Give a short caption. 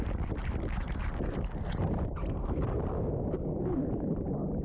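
Water rushing and splashing around a rider sliding down an enclosed water-slide tube, with wind buffeting the microphone.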